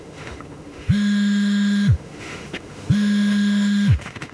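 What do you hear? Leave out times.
Smartphone vibrating with an incoming call.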